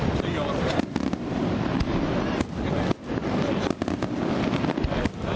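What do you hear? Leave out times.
Aerial fireworks display: shells bursting in a dense, almost continuous barrage of loud bangs and crackle, with only brief gaps between volleys.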